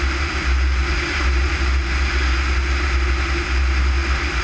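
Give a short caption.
Small fixed-gear airplane in flight: a steady, unchanging engine drone mixed with loud rushing air and a deep rumble on the outside-mounted microphone.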